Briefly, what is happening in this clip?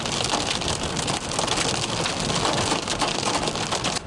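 Heavy rain pelting a moving vehicle's roof and windshield in a dense, steady patter.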